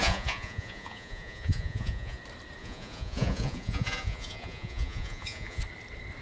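Ten-week-old Samoyed puppies playing, with scattered short yips and scuffling. The loudest sound is a sharp burst just after the start.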